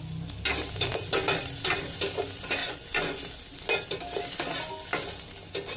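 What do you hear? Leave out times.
A utensil repeatedly scraping and knocking against a stainless steel pot as garlic and onions are stirred, with frying oil sizzling underneath.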